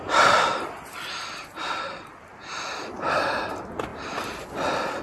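A person breathing hard from the effort of climbing a steep uphill path, each breath a soft rushing swell, the strongest about every second and a half.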